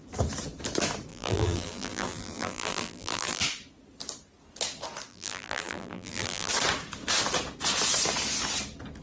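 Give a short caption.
Thin clear plastic protective wrap crinkling and rustling as it is handled and peeled off a new laptop, in a run of irregular crackles with a few soft bumps as the laptop is turned over.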